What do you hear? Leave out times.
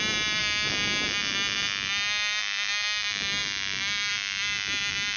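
Small model-airplane engine on a Half A Kadet running at high speed, a steady high-pitched buzz that wavers slightly in pitch, with gusty wind rumbling on the microphone.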